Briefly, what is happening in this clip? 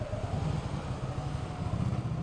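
Sport motorcycle engines on a winding road.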